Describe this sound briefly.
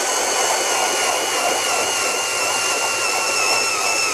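Heavy electric drill driving a cone-shaped pole-pointing head, its motor whining steadily under load while the blades shave a round wooden post to a point. The pitch wavers as the cut bites. Mixed, quieter noise comes first.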